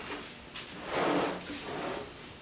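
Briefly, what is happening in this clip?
Heavy wooden boards knocking and sliding against each other as one is pulled from a lumber pile.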